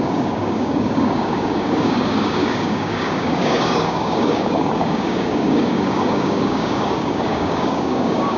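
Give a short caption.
Steady rushing road noise of a bicycle ride beside city car traffic, rising and falling without a break.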